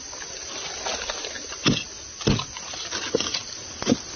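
A digging spade chopping into the ground: two sharp strikes about half a second apart near the middle, then a few lighter knocks.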